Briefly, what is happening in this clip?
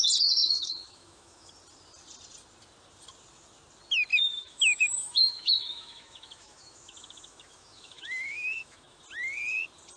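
Songbirds chirping and singing in short, varied phrases separated by pauses, with some rising whistles and a quick trill.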